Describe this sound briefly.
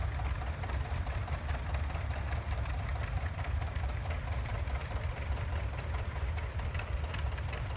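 Vintage farm tractor engine running steadily.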